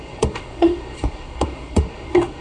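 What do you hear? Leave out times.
Selmer Mark VI tenor saxophone keys pressed and released over and over.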